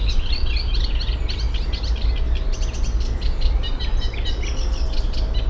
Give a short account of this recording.
Reed warblers (Drosselrohrsänger) and Cuckoo (Kuckuck) south of Wuhle pond, sound aspects of a small Berlin inner-city river, (Sony PCM D50, Primo EM172)